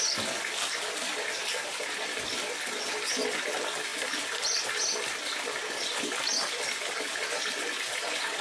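Steady rush of flowing water from a koi pond's stream, with short high chirps now and then.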